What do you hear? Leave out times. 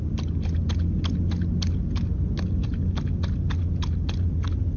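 Coyote chewing and crunching food from a plastic tray right at the microphone.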